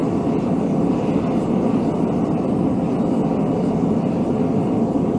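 Propane burner of a Mr. Volcano gas forge running steadily with the forge at full heat, around 2500 °F: an even, unbroken rush of flame noise.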